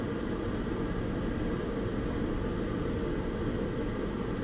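Steady engine and road noise inside a car's cabin as it rolls slowly through a parking lot.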